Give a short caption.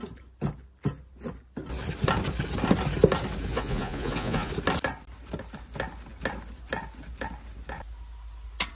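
Metal kitchen utensils clicking and scraping against a stainless pot and a metal sieve as cooked chokecherries are scooped out and worked through the sieve.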